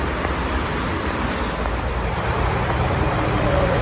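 Low rumble of an electric train at a station platform, growing slowly louder about one and a half seconds in, with a faint thin high whine over it.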